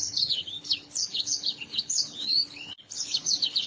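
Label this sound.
canary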